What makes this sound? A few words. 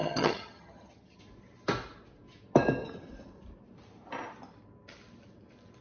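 mixing bowl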